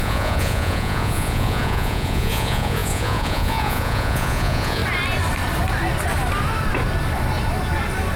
Banqiao Station, Banqiao District - Soundwalk
From the square through the underground shopping street and the station hall, Went to MRT station, Binaural recordings, Sony PCM D50+ Soundman OKM II
Banqiao District, New Taipei City, Taiwan, 12 October 2013, 15:25